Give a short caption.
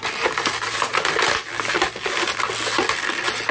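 Plastic toy packaging being handled, crinkling and crackling with many quick irregular clicks as the figure's pieces are taken out.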